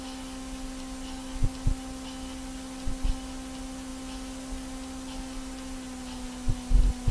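A steady electrical hum, broken by dull low thumps that come in small groups: two about one and a half seconds in, two more about a second and a half later, and three in quick succession near the end.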